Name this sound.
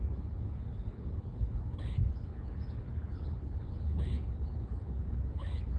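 squirrel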